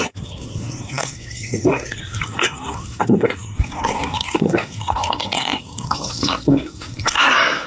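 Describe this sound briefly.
Close-miked crunching and chewing as a raw green chili from chili kimchi is bitten and eaten.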